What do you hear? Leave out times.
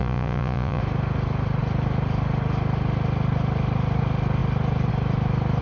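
Honda GB350's air-cooled single-cylinder engine and exhaust while riding at a steady cruise: a low, even engine note with little change in pitch.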